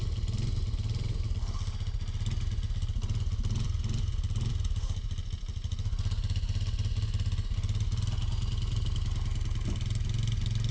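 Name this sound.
motorcycle engine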